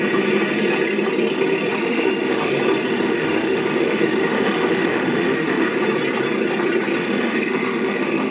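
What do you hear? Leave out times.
A steady mechanical running noise with a rattle, unchanging in level.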